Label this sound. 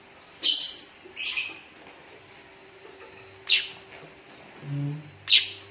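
weaver bird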